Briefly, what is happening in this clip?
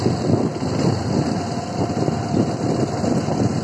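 Honda CRF150L single-cylinder engine running under way, mixed with wind buffeting the microphone.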